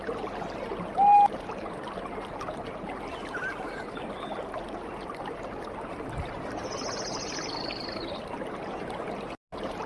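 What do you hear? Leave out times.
Steady trickling of running water, like a small stream, with short high chirps and one louder short note now and then.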